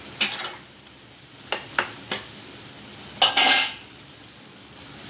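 Potato and bitter gourd sizzling steadily in a non-stick wok while a spatula scrapes and knocks against the pan a few times. The loudest and longest scrape comes about three seconds in.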